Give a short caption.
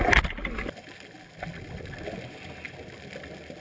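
Underwater sound heard through a GoPro's waterproof housing.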